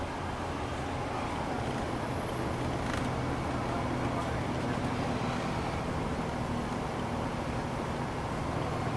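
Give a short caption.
Inside a 2010 NABI 40-SFW transit bus under way: the Cummins ISL9 diesel engine runs at a steady low pitch beneath continuous road and tyre noise.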